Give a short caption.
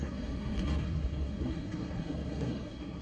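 A steady low rumble.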